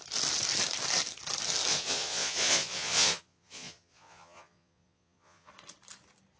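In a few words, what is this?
plastic wrapping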